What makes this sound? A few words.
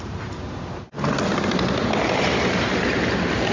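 ambient noise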